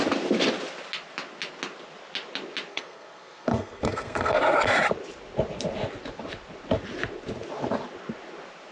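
Footsteps crunching over loose broken rock in a narrow rock tunnel, with sharp clicks of stones shifting underfoot. The crunching comes in two thicker bursts, at the start and again around the middle, with scattered clicks between, and dies away near the end.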